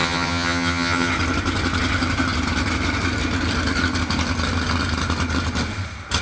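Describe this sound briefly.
Drag boat's V8 engine running steadily through open headers.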